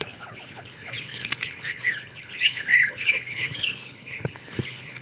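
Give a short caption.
Young teetar (partridge) chicks chirping and peeping.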